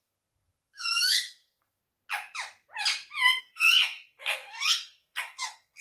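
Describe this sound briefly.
Indian ringneck parakeet vocalizing.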